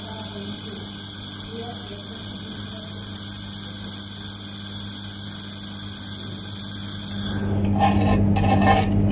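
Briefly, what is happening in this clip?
A 2000 W handheld laser welder running a seam weld on steel plate.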